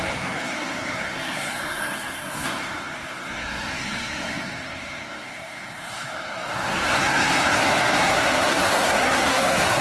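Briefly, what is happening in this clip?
Iveco Acco garbage truck's Cummins ISC diesel engine revving up and down several times.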